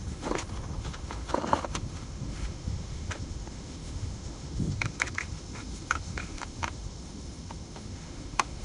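Irregular plastic clicks and knocks from the engine-bay fuse box cover of a 2010 Hyundai Elantra being unlatched, lifted off and handled.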